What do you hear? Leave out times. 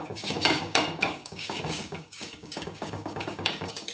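A knife scraping around the inside edge of a round cake tin to loosen a baked sponge, with irregular metal scraping and clinks.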